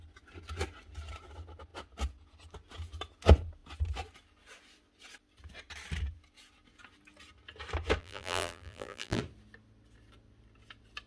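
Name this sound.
cordless drill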